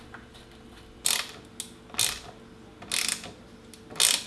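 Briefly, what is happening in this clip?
Small ratchet hex driver tightening the clamp bolt of a bicycle front derailleur on a carbon seat tube, with light metal clicks of the clamp being fitted first.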